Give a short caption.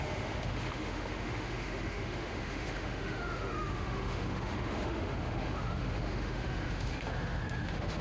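An emergency vehicle's siren wailing.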